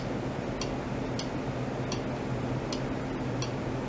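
Pulsed ultrasonic transducer rig on a bench. A steady low electrical hum runs throughout, with a short, sharp light click repeating about every two-thirds of a second, like a clock ticking.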